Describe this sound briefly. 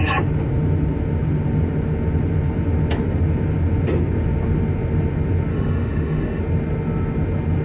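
Steady low hum in a tower crane cab, with a couple of faint clicks.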